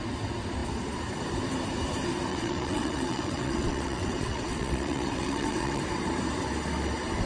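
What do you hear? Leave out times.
Train of Corail passenger coaches rolling past: a steady rumble of steel wheels on the rails.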